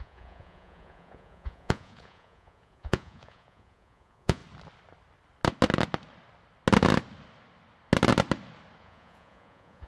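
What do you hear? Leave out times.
Aerial firework shells bursting.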